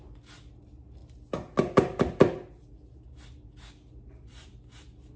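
Lemon rubbed against a handheld rasp zester, a faint scraping stroke about twice a second. About one and a half seconds in, a quick run of five sharp knocks.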